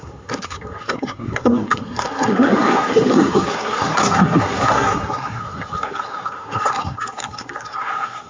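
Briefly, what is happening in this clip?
Sea water sloshing and splashing against the hull of a small wooden outrigger boat in choppy waves, in uneven swells, with a faint steady hum underneath.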